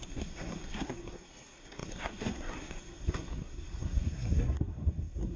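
Mountain bike riding fast down a dirt and rock trail, heard from a camera on the rider: tyres rolling over the ground, the bike clattering and knocking over bumps, and wind rumbling on the microphone, heavier from about three and a half seconds in.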